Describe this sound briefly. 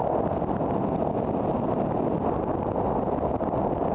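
A car driving along a road: steady engine and tyre noise.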